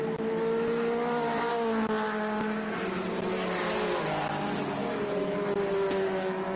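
Several mini stock race cars running hard on a dirt track, their engine notes rising and falling as they pass. The sound drops out for an instant about half a second in.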